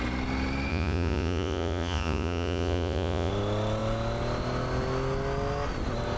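Triumph Tiger 800's three-cylinder engine accelerating hard, its pitch rising steadily through each gear, with two upshifts, about one and a half seconds in and about five and a half seconds in.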